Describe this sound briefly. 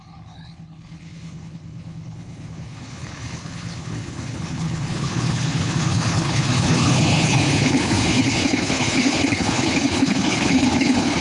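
Argo Cheribon passenger train, hauled by a diesel-electric locomotive, passing at speed. The locomotive's engine hum grows as it approaches.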